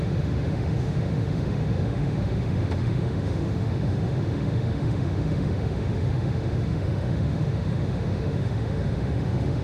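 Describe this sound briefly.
Steady cabin noise of an Embraer E190 airliner in flight: the low drone of its GE CF34-10E turbofan engines and the rush of air past the fuselage, heard inside the cabin.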